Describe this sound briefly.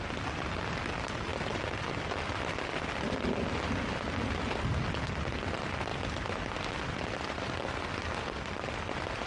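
Night insects keep up a steady high-pitched chorus.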